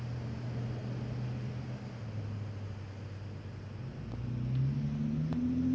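Motor vehicle engine running, its low note changing pitch in steps partway through and growing louder over the last couple of seconds.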